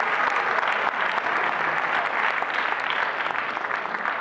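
Audience clapping, a dense steady applause that dies away near the end.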